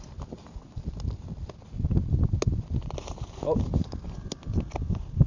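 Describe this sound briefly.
Hands handling two inflated nylon TPU sleeping pads, giving low muffled thumps and fabric rustle, with a few sharp clicks as the snap buttons joining their sides are pressed together.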